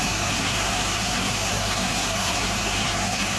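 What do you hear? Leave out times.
Steady hum of running lab equipment, with a few sharp metallic clicks from handling the metal electrode holder of a carbon-coating vacuum evaporator.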